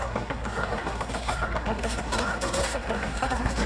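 Bulldozer running: a steady engine rumble under a dense clanking rattle, with a backup alarm beeping about once a second.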